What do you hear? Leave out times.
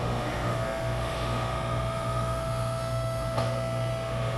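Electric hair clippers running with a steady buzz as they shave a head down to stubble, with a few short, sharper noises now and then.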